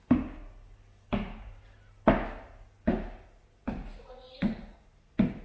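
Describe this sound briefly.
Footsteps on wooden stairs.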